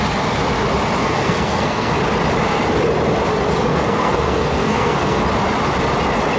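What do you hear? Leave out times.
WAP1 electric locomotive sounding its horn in two long blasts.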